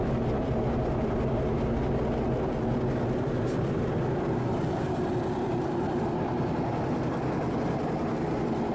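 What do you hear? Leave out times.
1977 Caterpillar D8K crawler dozer's six-cylinder diesel engine running steadily, a heavy, even drone.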